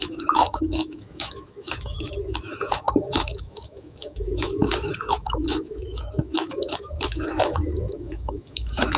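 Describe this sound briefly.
A person chewing and crunching food, with many sharp, irregular mouth clicks.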